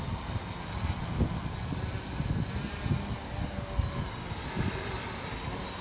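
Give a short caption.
Small quadcopter's electric motors and propellers humming steadily as it hovers and flies low.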